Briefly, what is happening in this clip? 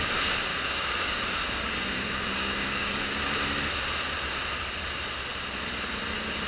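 A motor running steadily under a constant rushing noise.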